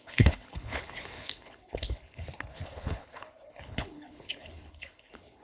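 Close-miked chewing and wet lip-smacking of people eating rice and curry by hand: an irregular run of sharp, moist smacks and squelches.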